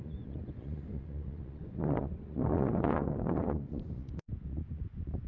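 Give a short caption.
Wind buffeting the microphone.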